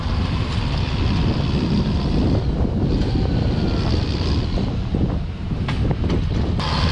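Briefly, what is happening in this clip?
Farm tractor diesel engine running loud and steady under load while pushing soil.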